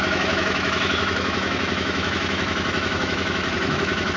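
Diesel being pumped from a fuel-dispenser nozzle into a plastic jerry can: a steady rushing of fuel over a fast, even mechanical pulsing.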